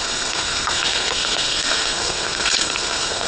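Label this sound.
water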